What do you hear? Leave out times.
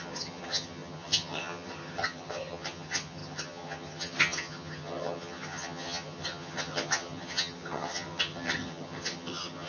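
Close-miked eating by hand: fingers mixing and pressing rice and fish on a steel plate, with chewing, heard as a steady run of small wet clicks.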